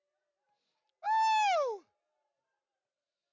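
A person's single high, drawn-out vocal cry, held on one pitch for about half a second and then sliding down, coming a second in out of near silence.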